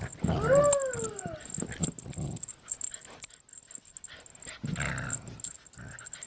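Cocker spaniel growling as she tugs and shakes a rope pull toy in play. About half a second in she gives a short pitched cry that rises and then falls; after a quieter stretch the growling starts again around four and a half seconds in.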